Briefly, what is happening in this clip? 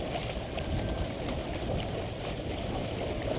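Water rushing and splashing along a sailboat's hull as it sails through chop, with wind noise on the microphone.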